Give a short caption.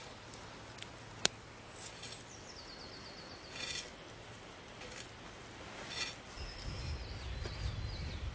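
Songbirds singing short falling phrases, with scattered small clicks and knocks.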